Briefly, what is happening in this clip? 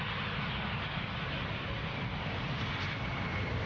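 Boeing 737-500's CFM56-3 turbofan engines in reverse thrust during the landing roll.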